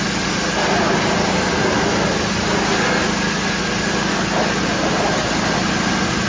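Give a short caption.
A small engine runs steadily at constant speed, with the hiss of a pressure washer's water jet spraying a car's body and wheels.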